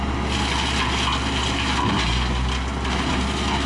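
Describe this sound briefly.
Kubota tractor engine running hard to drive a PTO mulcher as it grinds into a brush pile, with the steady rush and crackle of the rotor shredding wood.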